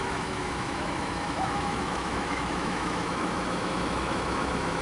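Van engine running as the van drives slowly past and pulls away, a steady, even rumble.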